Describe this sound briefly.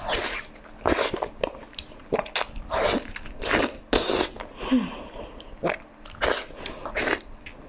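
Plastic-gloved hands pulling apart and handling soft, ripe durian flesh, close to the microphone, in a quick, irregular run of short rustling, sticky sounds.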